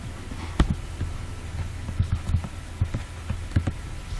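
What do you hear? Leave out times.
Computer mouse clicking now and then over a steady low electrical hum.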